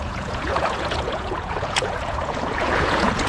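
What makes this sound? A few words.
water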